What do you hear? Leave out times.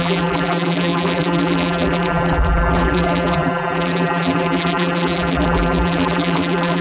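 Floodwater in a swollen river pouring over a weir: a steady, rushing roar of churning water. Wind buffets the microphone, adding an uneven low rumble.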